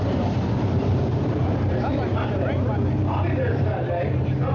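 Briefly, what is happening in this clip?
A steady low drone of race car engines running at a dirt track, under people talking.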